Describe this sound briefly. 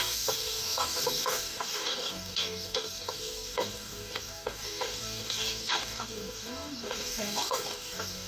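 Grated onion sizzling in hot olive oil in a nonstick pot, with a wooden spoon repeatedly stirring and scraping the bottom.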